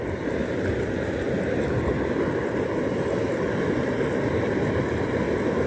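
Steady low rushing of a small stream's flowing water.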